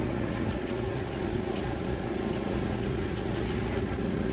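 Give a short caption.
Goggomobil's small two-stroke twin-cylinder engine running steadily while driving, heard from inside the car.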